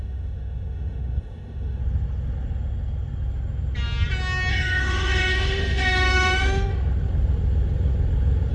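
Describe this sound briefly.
Two Class 37 diesel locomotives with English Electric V12 engines approaching and passing underneath.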